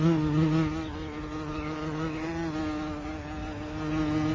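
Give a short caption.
A flying insect buzzing.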